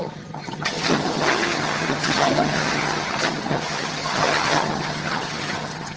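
A person plunging off a diving board into a swimming pool: a splash about a second in, then several seconds of churning, sloshing water, recorded on a camcorder microphone.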